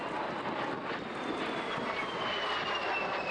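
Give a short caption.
Two US Navy jets flying past together overhead: steady jet engine noise with a whine that falls slowly in pitch as they pass.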